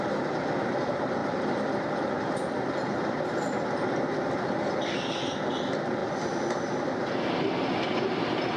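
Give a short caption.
Steady machine-shop din of lathes and other metalworking machinery running.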